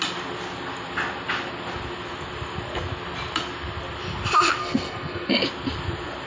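A toddler's metal spoon clinks lightly against the soup bowl a few times. Then come two short, loud, high-pitched bursts of the toddler's voice, laughing squeals about four and five seconds in.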